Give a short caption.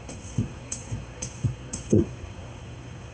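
Metal nib of a dip pen clicking against the rim and inside of an ink bottle as it is dipped.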